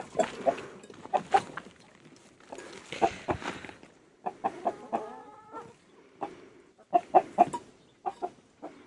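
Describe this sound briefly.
A flock of hens clucking, short clucks coming in quick runs of three or four.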